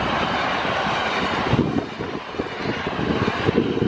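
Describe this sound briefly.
Freight train of container and trailer wagons behind an electric locomotive passing close by at speed: a loud, steady noise of wheels on rail.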